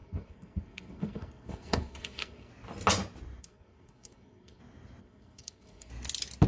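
Scattered light metallic clinks and clicks of hand tools and hardware being handled, with a cluster and the sharpest clink near the end.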